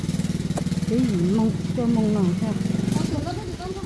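Small step-through motorcycle engine idling with a steady low putter under the talk; the engine sound drops away a little over three seconds in.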